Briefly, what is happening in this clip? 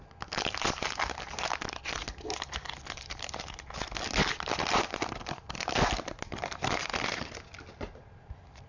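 A Panini Pinnacle hockey card pack wrapper being torn open and crinkled by hand.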